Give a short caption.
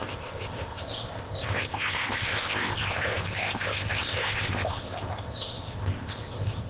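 Muscovy ducklings pecking and dabbling at feed in a trough.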